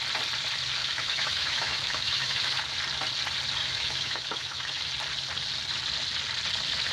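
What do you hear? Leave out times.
Free-range chicken pieces frying in their own fat in a large metal pot, sizzling steadily as a spoon stirs them, with a few knocks of the spoon against the pot.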